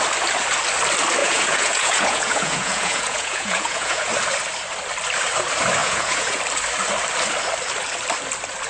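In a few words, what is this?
waves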